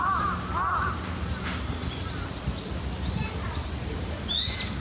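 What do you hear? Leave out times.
Birds calling.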